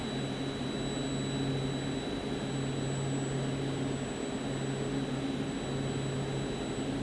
La Bruyère, Belgium - Wind turbine
While walking, I made a stop near a wind turbine. This recording is the strong and unpleasant noise inside the wind turbine column.
19 November 2017